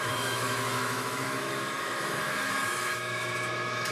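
Table saw running with a freshly hand-sharpened carbide-tooth blade, cutting through a 1½-inch-thick board of hard maple. The motor hum and cutting noise hold steady, and the blade goes through fast without bogging down, the sign that the resharpened teeth are cutting well.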